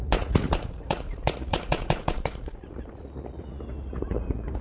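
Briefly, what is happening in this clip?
New Year's fireworks and firecrackers going off all around in a dense, continuous crackle of bangs.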